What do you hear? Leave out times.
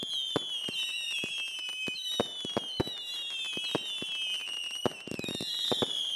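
Silver Spiders 50-shot firework cake firing shot after shot: whistling tails, each falling in pitch and overlapping the next, among sharp cracks from the launches and crackling silver bursts.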